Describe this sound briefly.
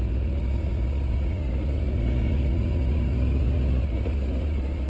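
Off-road vehicle engine running steadily as it travels along a dirt track, picked up by a camera mounted on the vehicle, with a heavy low rumble and a wavering engine whine above it.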